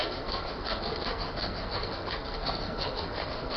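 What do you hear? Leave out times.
Plastic ratcheting film developing reel being twisted back and forth to wind 35mm film onto its spiral.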